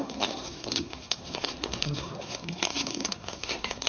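A small packaging wrapper being handled and pulled open by hand, with irregular crinkling and sharp little crackles.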